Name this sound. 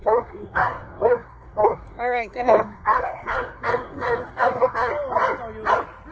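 dog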